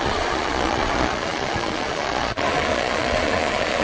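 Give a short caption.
Wind rumbling on the microphone over a steady outdoor hiss.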